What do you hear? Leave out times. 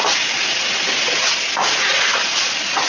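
Stiff-bristled push brush scrubbing a soaked, muddy rug: a steady wet swishing with scattered light knocks.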